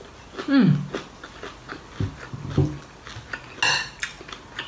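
Close mouth sounds of a person eating a fresh ลูกโดด chili whole: a short falling hum about a second in, then chewing with small crunching clicks, and one sharp click a little before the four-second mark.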